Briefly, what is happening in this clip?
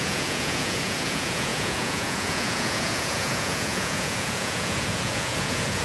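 Water rushing through a dam's open spillway gates and crashing down the spillway: a loud, steady rush of noise, the sound of a flood release from the reservoir.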